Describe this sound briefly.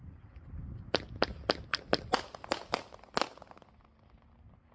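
Brothers Pyrotechnics Red White and Blue Salute 200-gram fireworks cake firing.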